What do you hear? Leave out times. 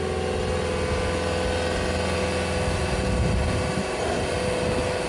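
Caterpillar 906M compact wheel loader's diesel engine running as the machine drives and works its loader arm.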